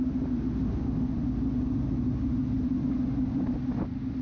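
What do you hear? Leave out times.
Cruise boat's engine running, a steady low rumble with a constant hum.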